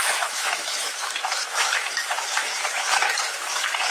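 Mountain bike tyres rolling fast over a sandy, gritty dirt track: a steady crunching hiss dotted with many small irregular clicks and rattles from grit and the bike.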